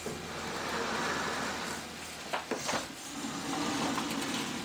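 Freestanding gas range being slid across the floor, a steady scraping and grinding with two sharp knocks about two and a half seconds in.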